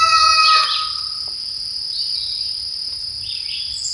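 A rooster crowing, its held call fading out about a second in. After that, quiet outdoor ambience remains with a faint steady high-pitched tone.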